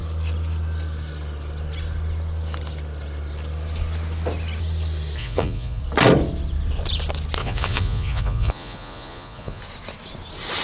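A steady low hum that cuts off about eight and a half seconds in, with a few faint clicks. A thin high tone follows for about two seconds.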